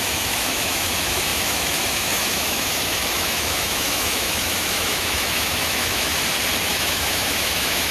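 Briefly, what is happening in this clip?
Waterfall pouring down a mossy rock face into a pool, a steady, even rush of falling and splashing water close by.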